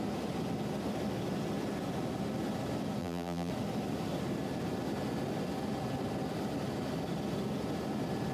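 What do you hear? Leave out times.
Airbus H125 (AS350 B3e) helicopter in flight: its turboshaft engine and rotors making a loud, steady drone with a thin, steady high whine over it.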